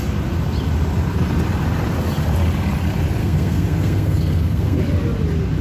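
Harley-Davidson V-twin engine idling, a steady low exhaust rumble.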